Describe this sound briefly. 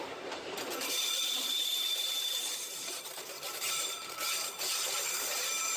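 Odontotos narrow-gauge rack railway train running along the track, with a steady rumble and rattle. High thin wheel squeals come and go over it, with a few short knocks.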